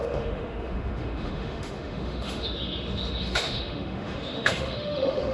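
Station platform ambience: a steady low rumble from yellow Seibu electric trains standing at the platform, with a few short bird chirps and two sharp clicks.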